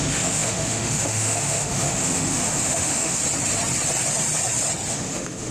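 Motorised ice-shaving machine running, its blade scraping a block of ice into fine shavings with a steady hiss over a low motor hum. The shaving noise stops about four and a half seconds in.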